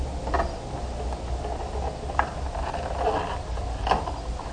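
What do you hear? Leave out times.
Scattered light clicks and taps of radiator and A/C condenser parts being handled and shifted, over a low steady hum.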